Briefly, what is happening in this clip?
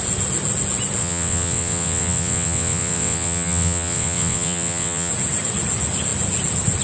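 Insects calling in one unbroken, steady high-pitched drone, faint, over a low steady rumble, with a few faint ticks.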